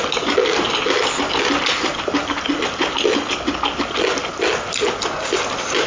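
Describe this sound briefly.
Close-miked eating of instant ramen noodles.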